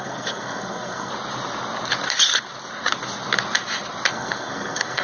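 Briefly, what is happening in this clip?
Scattered sharp plastic clicks and taps from a Microsoft Lumia 535 phone being handled as a battery is fitted into its open back, over a faint steady hiss.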